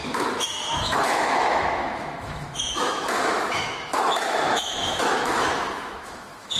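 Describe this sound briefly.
Squash rally: the ball struck by rackets and hitting the court walls in a run of sharp, irregular thuds, with shoes squeaking on the wooden floor, all echoing in the enclosed court.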